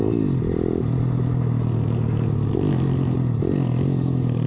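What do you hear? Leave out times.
Motorcycle engine heard close on board while the bike is ridden over a dirt trail. It revs up and down repeatedly, its pitch rising and falling with each throttle opening and gear change.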